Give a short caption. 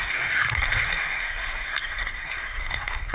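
Downhill mountain bike ridden fast over a rough, rooty trail: tyres on dirt, the bike rattling and knocking over bumps, and wind rumbling on the helmet-mounted camera's microphone.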